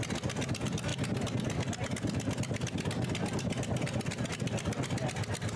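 Rat rod's engine running hard through open headers during a burnout: a loud, rapid, uneven exhaust pulse that holds steady.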